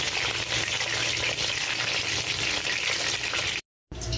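Sausages deep-frying in hot oil in a wok, a steady sizzle thick with fine crackles that cuts off abruptly near the end.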